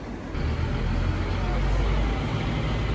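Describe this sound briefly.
Street traffic noise.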